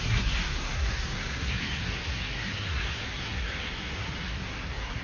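Steady outdoor background noise: an even hiss with an uneven low rumble, easing slightly over a few seconds.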